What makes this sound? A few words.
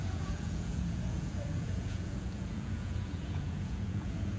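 motorcycle engine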